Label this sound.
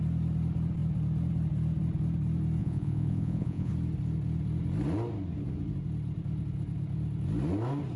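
motorcycle engine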